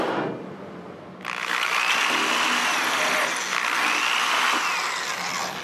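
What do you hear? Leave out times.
Cordless drill boring a hole through a small metal bracket held in a vise.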